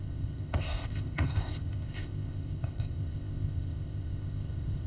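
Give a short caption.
Food-preparation sounds over a steady low hum.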